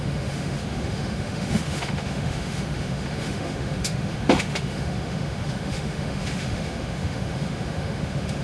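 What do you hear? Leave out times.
Steady low rumble of an Airbus A380 cabin while the airliner taxis, engines and cabin air running, with a few short sharp clicks.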